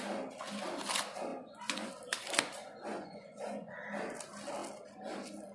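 Crinkling, scratchy rustles and tearing of protective packing wrap being pulled and peeled off a new bicycle's frame tubes by hand, in an irregular run of crackles.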